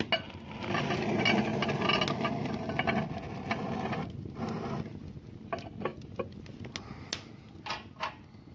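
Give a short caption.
Cast iron pot scraping over the oven floor and clinking as it is pushed in towards the fire.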